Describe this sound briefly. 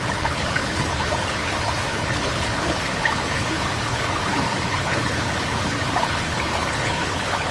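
Small stream running with a steady trickle and gurgle of water.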